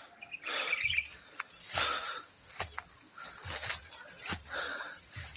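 Steady high-pitched insect chorus in the vegetation, with scattered light clicks and soft low thumps under it.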